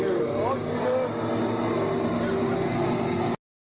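Loud, distorted droning noise from a live noise-rap set, with voices mixed into it. It cuts off abruptly about three and a half seconds in.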